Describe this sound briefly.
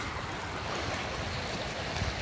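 Steady low rumble of outdoor background noise on a phone microphone.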